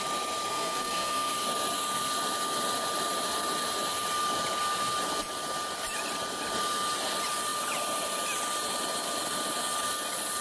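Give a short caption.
CNC router spindle running with a steady high whine while its cutter engraves and cuts MDF, with a rasping noise of the bit in the board.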